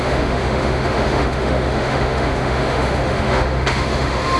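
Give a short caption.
Engine drone and road noise inside a heavy vehicle's cab while driving at a steady speed, with a faint steady whine over the rumble.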